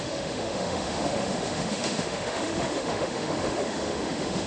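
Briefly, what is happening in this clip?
Freight train of covered hopper cars rolling steadily past, with the loud, continuous rumble and clatter of steel wheels over the rails.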